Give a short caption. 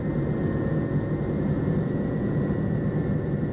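A vehicle engine running steadily.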